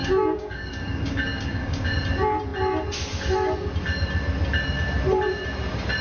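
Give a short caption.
Amtrak passenger train's air horn sounding as the train approaches: a long blast.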